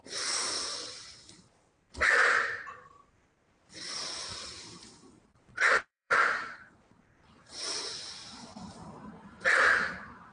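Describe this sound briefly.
A person's deliberate breathing exercise.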